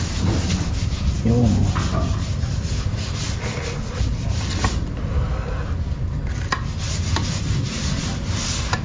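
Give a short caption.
Dried wall putty being sanded with sandpaper.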